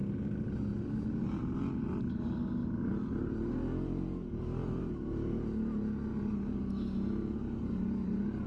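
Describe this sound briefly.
ATV's V-twin engine running on the trail under throttle, its pitch rising and falling repeatedly as the rider works the throttle, with a couple of short dips.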